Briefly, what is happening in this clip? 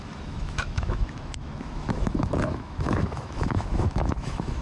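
Steady hiss of a running creek and light rain.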